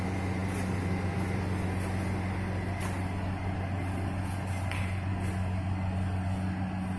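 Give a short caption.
Won Chang single-needle quilting machine running: a steady low electric hum with light, irregular high ticks.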